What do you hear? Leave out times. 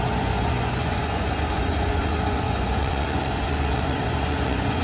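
Diesel engines of an Arjun Novo 4WD tractor and a Swaraj tractor running steadily under load, pulling a fully loaded trolley through deep mud; a continuous low drone.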